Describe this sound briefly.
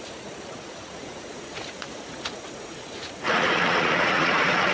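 Steady rush of a river.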